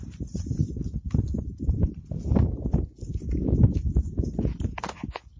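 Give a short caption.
Irregular scuffs and knocks of footsteps and goat hooves on rocky ground, over a low, uneven rumble on the microphone.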